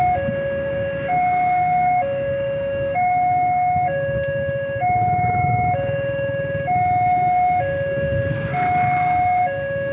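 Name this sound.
level crossing alarm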